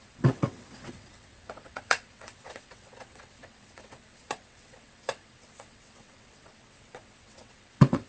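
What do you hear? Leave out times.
Scattered clicks, taps and knocks of a screwdriver and the plastic housing and solar panel of a small LED light being handled and taken apart.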